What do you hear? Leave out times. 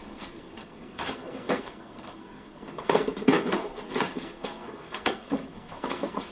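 Kitchen counter being wiped and scrubbed by hand.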